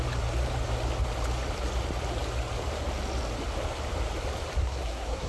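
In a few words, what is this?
ambient noise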